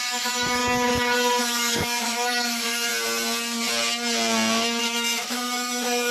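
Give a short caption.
Corded Dremel oscillating multi-tool running steadily with a high buzz, its flat blade cutting into a cabinet panel along a template line.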